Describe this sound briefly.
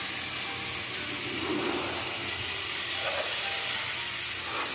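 Pressure-washer wand spraying a high-pressure water jet onto a pickup truck's tyre, wheel well and door.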